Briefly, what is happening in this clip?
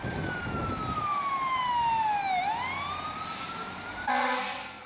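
Fire ladder truck responding with its siren wailing, each cycle rising quickly and falling off slowly.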